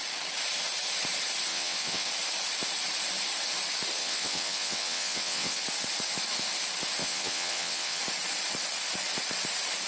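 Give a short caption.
Star SR20 sliding-head CNC lathe cutting a brass banjo fitting dry: a steady hiss with a constant high whine and scattered ticks of brass chips.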